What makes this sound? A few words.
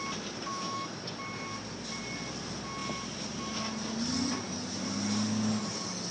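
heavy machinery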